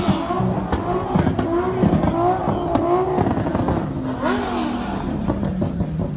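A car engine revved in quick, repeated throttle blips, its pitch rising and falling about twice a second, with a short held rev about four and a half seconds in.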